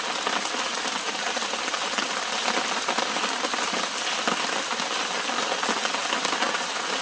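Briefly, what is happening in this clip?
Steady rain falling on the leaves and blossoms of a flowering shrub: a dense, even hiss of countless small drops tapping on wet foliage.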